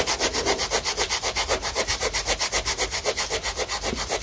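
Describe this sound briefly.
Green abrasive scouring pad scrubbed back and forth in quick, even strokes over the rusty slideways of a small metal lathe, wiping off rust residue loosened by rust-dissolver gel. Faint.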